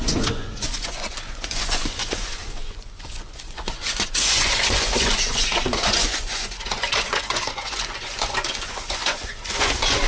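Trash being rummaged through inside a dumpster: rustling plastic bags and cardboard, shifting items and decorations, with scattered clinks and clatter and a heavier knock about halfway through.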